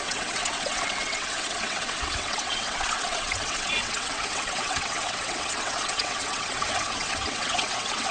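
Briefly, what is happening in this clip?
Water flowing and babbling steadily in a small stone-lined canal, swirling past a concrete wall.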